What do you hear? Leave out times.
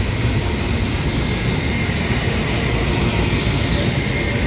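Union Pacific intermodal freight train rolling past.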